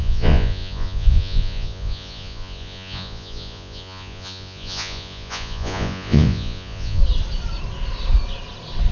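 Young kittens moving about on a laminate floor: a few soft knocks and low thuds, with faint high chirping squeaks over them.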